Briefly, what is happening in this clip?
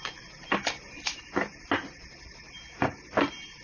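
Tarot cards being shuffled by hand, a series of sharp clicks and taps as the cards are cut and riffled.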